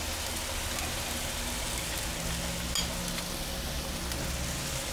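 Salmon fillets sizzling on aluminium foil on a hot grill: a faint steady hiss with scattered small crackles and one sharp click about three seconds in.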